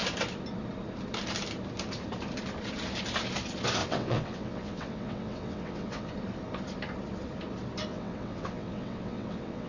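Utensils clinking and tapping against plates and a skillet as food is served: a busy run of light knocks in the first four seconds, then only occasional taps.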